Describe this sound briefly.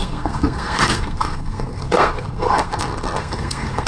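Hands tearing and crinkling the wrapping of a sealed hockey trading card box, with rustling and sharp clicks of cardboard and paper being handled.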